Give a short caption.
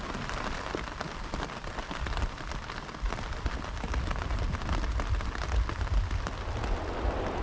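Steady rain falling on the rainfly of a Gazelle T3X tent, a dense patter of drops.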